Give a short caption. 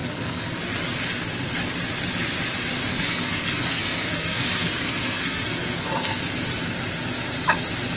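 Diced onions sizzling in hot oil in a frying pan, a steady hiss.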